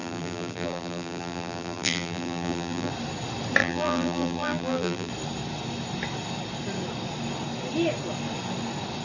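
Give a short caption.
A metal ladle stirs thick meat curry in a large aluminium pot and clinks against the pot's side a few times. A steady rumble runs underneath.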